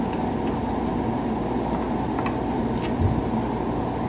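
Steady whirring of a fan or blower, with a few faint light ticks near the middle.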